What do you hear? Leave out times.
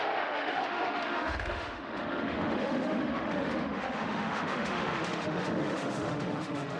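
Loud, steady jet noise from fighter jets flying low over the airfield.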